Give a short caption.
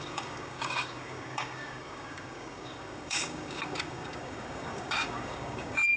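Locking pliers and a screwdriver clicking and clinking against the metal parts of an LPG stove burner as they are handled: scattered light metallic clicks.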